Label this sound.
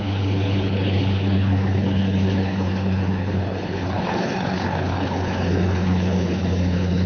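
model airplane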